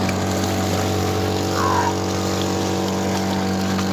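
Engine running steadily at an even pitch, a constant low hum. A brief higher gliding call cuts in about two seconds in.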